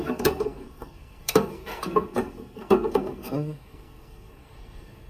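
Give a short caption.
Knocks and clicks of a bread machine's metal bread pan and its wire handle being handled and set down into the baking chamber.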